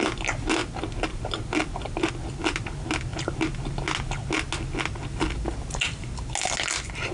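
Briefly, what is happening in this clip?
Close-miked eating of a ruby chocolate-coated ice cream bar: the thin chocolate shell cracks and crunches under bites, with chewing in between.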